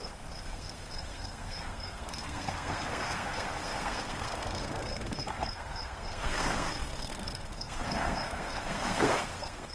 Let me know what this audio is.
HARBOR AT NIGHT AMBIENCE
Night harbor atmosphere, sound of the sea, boats and crickets.
PUERTO DE NOCHE
Ambiente nocturno de puerto, sonido del mar, barcos y grillos.